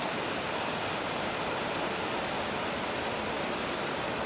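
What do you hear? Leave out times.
Heavy rain falling on a corrugated zinc roof: a steady, even hiss of rain with scattered sharper drop ticks.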